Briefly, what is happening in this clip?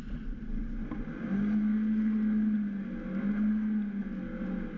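Audi A1's engine under load as the car drives a snow course.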